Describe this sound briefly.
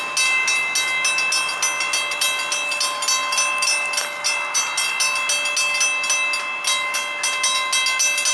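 Railroad grade-crossing warning bells ringing as the crossing gates lower.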